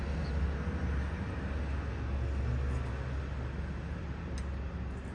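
Steady low background rumble, an even noise with no clear pitch, with a faint tick about four and a half seconds in.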